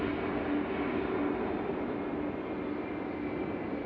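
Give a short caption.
Airbus A321 airliner's jet engines running, a loud, steady noise with a constant low hum and a faint high whine throughout.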